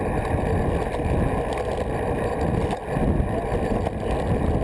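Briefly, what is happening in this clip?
Loud, steady wind rush and road rumble on an action camera mounted on a moving road bicycle, with a steady hum running through it.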